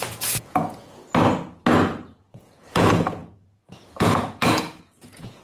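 Hammer blows on a metal drift set in the bearing bore of a Honda Dio 50cc scooter's aluminium transmission case, driving the bearing. A few light taps come first, then five sharp metallic strikes about half a second to a second apart, each ringing briefly.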